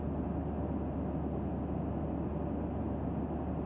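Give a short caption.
Steady jet airliner cabin noise in cruise flight: an even rush of airflow and engine noise with a constant low hum, heard from inside the passenger cabin.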